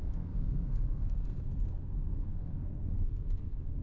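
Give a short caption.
Steady low rumble of a moving motor vehicle: engine and road noise.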